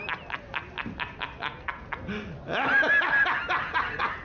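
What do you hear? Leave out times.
A man laughing hard, a film clip used as a reaction meme.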